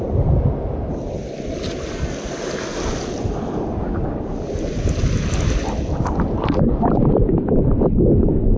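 Wind buffeting the microphone over shoreline water, with two brief washes of hiss. About six seconds in, a run of close knocks and bumps begins and is the loudest part.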